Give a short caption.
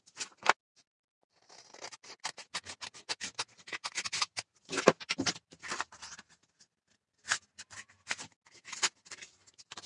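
A sheet of coloured paper rustling and crinkling as it is folded and creased by hand on a tabletop.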